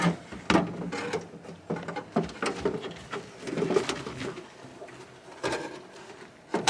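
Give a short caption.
Clear flexible plastic hose being handled and shoved into a firewood processor's sheet-metal sawdust chute.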